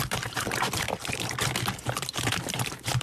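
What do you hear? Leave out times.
Hands squeezing and kneading slime, close up: a dense run of wet squelches, small pops and crackles.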